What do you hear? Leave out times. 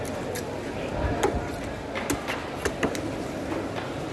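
Large knife striking a wooden chopping block while cutting rohu fish steaks into chunks.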